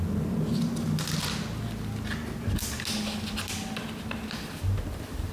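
Paper cards and a clear plastic sleeve being handled: a scatter of short rustles and small clicks. A faint steady low hum runs underneath.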